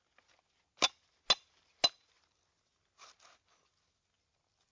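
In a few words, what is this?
cleaver chopping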